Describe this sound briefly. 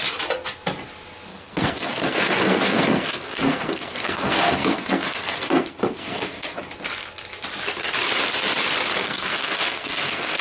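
Plastic packaging crinkling and rustling in several stretches as parts are unpacked from a cardboard box.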